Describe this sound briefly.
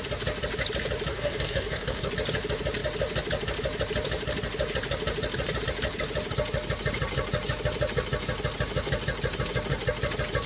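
A 12/14 hp Petter S type two-stroke hot-bulb semi-diesel engine running steadily with an even, rapid beat of firing strokes while belt-driving a dynamo.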